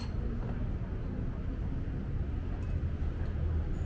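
City street traffic: a steady low rumble of passing vehicles, with a sharp clink right at the start and a faint click about three seconds in.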